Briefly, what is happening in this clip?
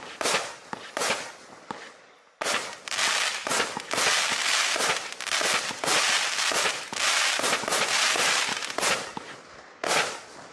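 Klasek Fireworks Show 200, a 200-shot 25 mm firework cake, firing in rapid succession.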